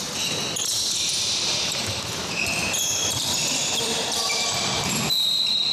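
Basketball game sounds in an echoing sports hall: the ball bouncing, short sneaker squeaks on the wooden court floor, and players' voices.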